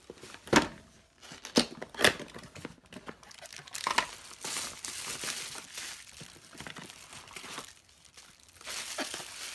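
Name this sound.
plastic packaging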